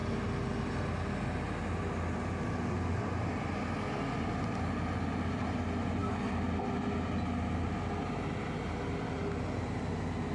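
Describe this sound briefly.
Hydraulic crawler excavator's diesel engine running steadily under digging load, a constant low drone.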